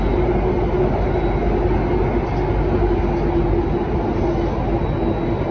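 Cabin running noise of an Alstom Metropolis C830 metro train under way in a tunnel: a steady rumble of wheels on rail with a steady hum that fades a little near the end.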